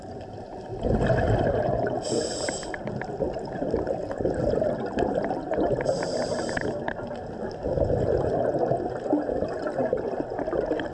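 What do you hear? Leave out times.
Underwater sound of a scuba dive: a steady low rush of water.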